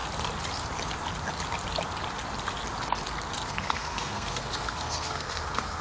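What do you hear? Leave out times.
A group of European badgers feeding in grass: many small crackling clicks of chewing and rooting over a steady hiss, with a few sharper clicks.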